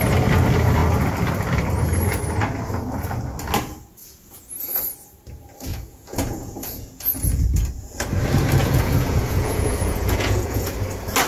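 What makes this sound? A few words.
sliding door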